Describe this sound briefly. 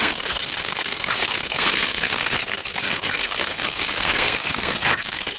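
Colored pencil shading rapidly back and forth on paper: a fast, continuous scratching.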